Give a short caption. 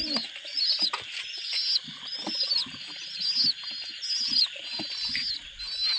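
Pigeons feeding on grain, with low scuffling and wing flutters.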